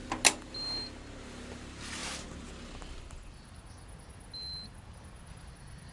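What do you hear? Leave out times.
Handling of a DVD recorder's plastic front-panel flap.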